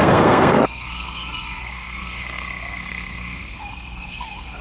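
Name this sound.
penguin colony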